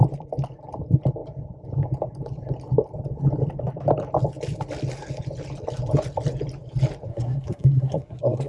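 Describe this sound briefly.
Mountain bike riding over rough grass, heard from a handlebar-mounted camera: a dull, irregular rattling and rumbling that keeps going, with no engine or voice.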